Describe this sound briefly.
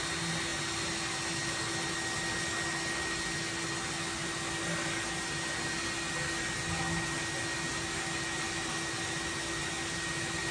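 Doosan NHP5000 horizontal machining center running, a steady whir with a constant high-pitched whine over a lower hum.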